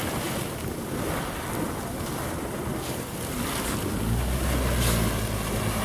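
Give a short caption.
Geyser erupting close by: a steady rush and hiss of steam and spouting water. Wind buffets the microphone.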